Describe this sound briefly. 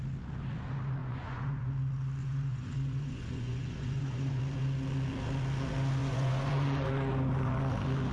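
Walk-behind gas lawn mower engine running steadily under load as it cuts overgrown grass, with a constant low hum that swells a little now and then.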